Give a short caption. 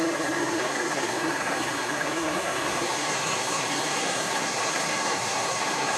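TOS WHN 13.8 CNC table-type horizontal boring mill running under power: a steady machine hum with a constant mid-pitched whine and a fainter higher tone.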